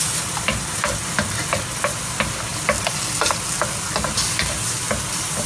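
Eggs and ground beef sizzling in a stainless steel wok while a wooden spatula scrambles the eggs, knocking and scraping against the pan about two or three times a second.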